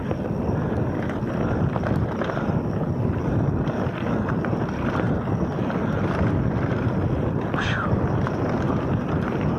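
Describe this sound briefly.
Wind buffeting the bike-mounted camera's microphone together with mountain bike tyres rolling over gravel on a fast descent.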